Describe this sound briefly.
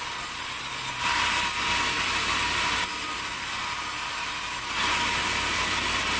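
Large vertical band saw of a sawmill running and cutting lengthwise through a red durian log.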